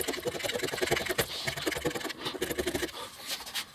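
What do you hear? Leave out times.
Hand scraper working the cast-iron base of a mini-lathe headstock to relieve a high spot: a few light clicks.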